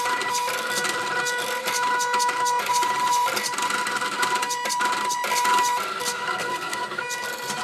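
Stepper motors in the salvaged CD/DVD-drive sleds of a homemade Arduino pen plotter whine in steady pitched tones as they step the pen across the paper. The whine breaks off and resumes as the axes stop and start, with many small clicks throughout.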